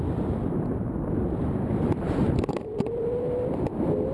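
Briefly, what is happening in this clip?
Airflow buffeting the action camera's microphone during a tandem paraglider flight: a loud, steady rush of wind noise.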